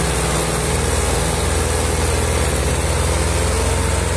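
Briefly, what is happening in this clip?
A Belarus tractor's diesel engine runs steadily under heavy load, hauling a trolley piled high with sugarcane. The engine note stays low and even, with only small shifts in pitch.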